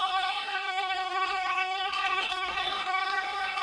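A loud, long, high-pitched tone rich in overtones, held at one steady pitch as the prop ray gun is fired.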